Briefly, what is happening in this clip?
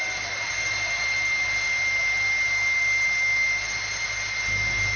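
Jet-powered semi truck's turbine engine running with a steady high whine.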